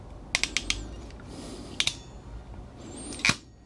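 Ratcheting wire crimper clicking as it is squeezed shut on a heat-shrink butt splice: a quick run of four clicks about half a second in, then single sharp clicks near two seconds and near the end.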